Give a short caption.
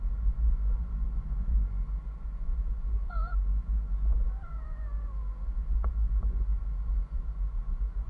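Wind buffeting the microphone of a camera carried aloft on a parasail rig, a steady low rumble.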